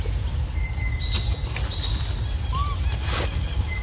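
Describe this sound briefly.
Steady, high-pitched insect drone, one unbroken tone, with a few short, sharply falling chirps and scattered soft clicks over a low rumble.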